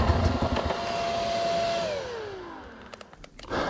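Sherco enduro motorcycle engine held at high revs with a rough, noisy edge, then the revs falling away over about a second as the throttle closes; a short louder burst of engine sound comes near the end.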